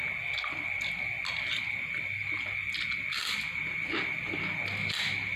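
Mukbang eating sounds: small ticks of a fork on a paper food wrapper and chewing. Two sharp crunches come about three and five seconds in as a crisp krupuk cracker is bitten. A steady high-pitched tone runs underneath.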